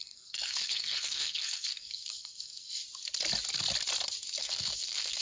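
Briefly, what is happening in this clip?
Hands crumbling and squeezing lumps of wet sand into a shallow basin of water: gritty crunching with water sloshing. Many small crackles run through it, swelling and easing as the lumps break.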